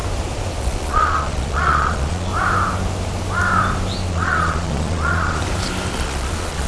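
A crow cawing, a run of six caws a little under a second apart starting about a second in, over a steady low background rumble.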